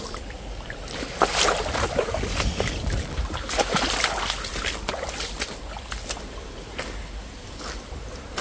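Footsteps sloshing and splashing through a shallow stream and along its muddy bank, with the stream trickling. The steps come unevenly and are busiest and loudest in the first half.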